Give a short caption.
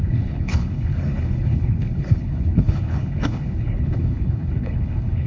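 Soft, scattered taps and scrapes of small crystal stones being set down in sand on a paper plate, over a low steady room hum.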